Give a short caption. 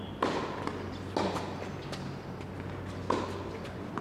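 Tennis rally on an indoor hard court.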